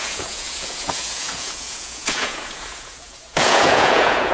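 A firecracker going off: a short sharp pop, then a loud bang about a second later that echoes and fades slowly.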